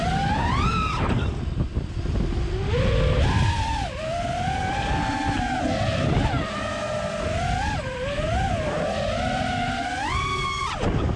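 Brushless motors and Gemfan 51466 props of a 6S FPV quadcopter with Emax ECO II 2306 1700 kV motors, heard from the onboard camera: a whine that rises and falls with the throttle. It climbs steeply near the start and again around ten seconds in, each time dropping off sharply, over low wind rumble.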